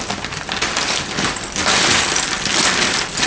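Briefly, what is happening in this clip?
Cardboard jigsaw puzzle pieces clattering and rustling under the hands as a finished puzzle is rolled up, broken apart and scooped into a pile on a table.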